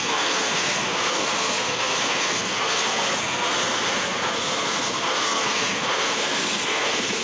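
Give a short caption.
Indian Railways passenger coaches rushing past close by at speed, a loud steady rattle of wheels on rails.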